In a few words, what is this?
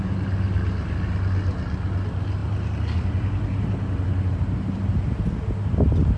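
vehicle engine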